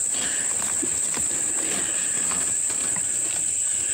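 Steady high-pitched chorus of insects in a summer field, with a few faint rustles of a corn husk being handled.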